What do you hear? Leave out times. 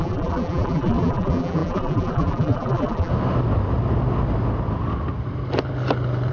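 Motorcycle engine running as the bike rides along a road, a steady low drone with road and wind noise over it.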